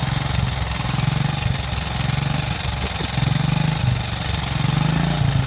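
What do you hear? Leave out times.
1949 Ariel Red Hunter's single-cylinder engine idling steadily, its speed rising and falling slightly.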